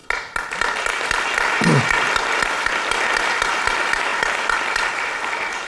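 Audience applauding, with one person's loud, sharp claps near the microphone at about four a second standing out over the crowd's clapping; it tails off near the end.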